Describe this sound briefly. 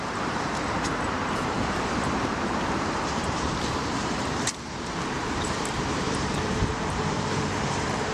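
Steady roar of road traffic, cars and buses passing on a wide multi-lane city street.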